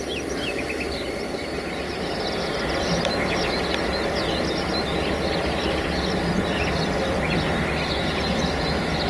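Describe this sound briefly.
Railway yard ambience: a low, steady rumble of train or locomotive noise under songbirds chirping.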